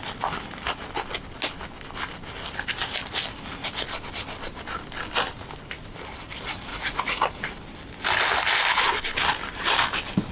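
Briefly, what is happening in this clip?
A cloth rubbing and rustling over a monocular's knurled metal eyepiece, wiping off resin polish, in repeated spells of rubbing with short pauses between.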